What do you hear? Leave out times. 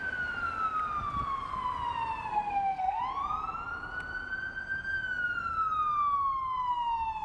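Fire-department ambulance siren sounding a slow wail, loud.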